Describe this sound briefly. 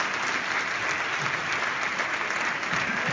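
Audience applauding: a hall full of people clapping steadily and loudly.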